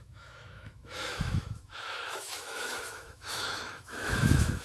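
A person breathing close to the microphone: about four slow breaths in and out, two of them puffing against the mic with a low thump.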